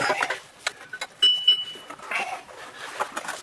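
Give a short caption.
Rapid metallic clicking and rattling in bursts, from hand work on parts at the torque tube.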